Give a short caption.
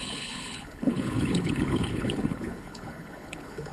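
Scuba diver breathing through a regulator underwater.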